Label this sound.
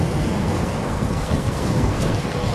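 wind noise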